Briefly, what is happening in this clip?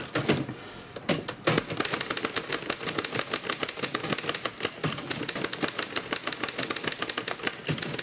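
Two manual typewriters being typed on at once: a fast, continuous clatter of key strikes.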